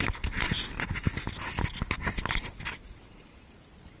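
Sharp knocks and scrapes right against the action camera's housing, four loud ones and many smaller ticks over the first three seconds, then stopping.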